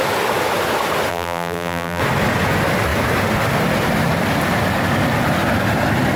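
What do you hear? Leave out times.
Rushing water of a small mountain-stream cascade pouring into a pool, heard close up as a loud, steady rush.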